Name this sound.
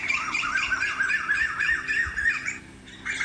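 bird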